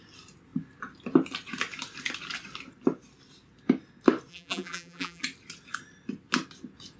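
A spoon stirring thick, creamy sour-cream-and-salsa sauce in a bowl: wet squelching with irregular clicks and taps of the spoon against the bowl.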